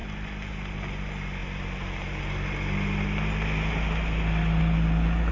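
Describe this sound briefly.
Jeep Renegade small SUV driving by.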